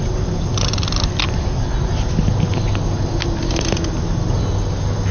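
A steady high-pitched insect chorus droning without a break, with a few sharp clicks from the fishing rod and reel being handled, including a short rapid ratcheting about half a second in.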